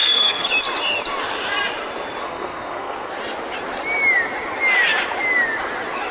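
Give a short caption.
Mixed forest birdsong: several birds chirping and whistling, with short descending whistled notes and a brief high trill, over steady background noise.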